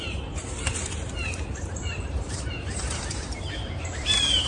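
Birds calling: a clear whistled call sliding down in pitch at the start and again near the end, with short, softer chirps between, over a steady low rumble.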